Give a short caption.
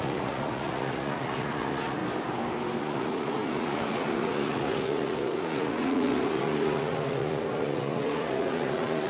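Several USRA Limited modified race cars' V8 engines running hard around a dirt oval, their engine notes overlapping in a steady, loud drone.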